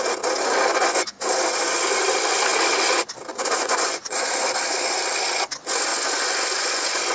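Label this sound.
hand sanding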